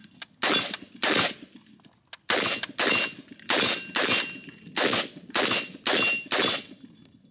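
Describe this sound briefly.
AR-15 pistol fired semi-automatically, about thirty single shots through a magazine.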